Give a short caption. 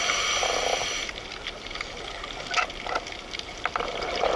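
Underwater recording.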